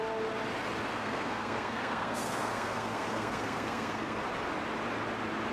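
Midosuji Line subway train moving through the platform with a steady rumble of wheels and motors. A hiss of released compressed air comes in suddenly about two seconds in and stops about two seconds later.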